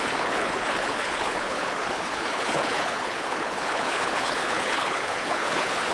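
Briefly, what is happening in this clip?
Steady rush of river rapids running over rocks.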